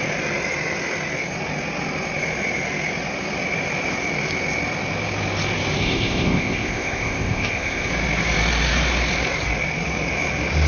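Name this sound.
vehicle horn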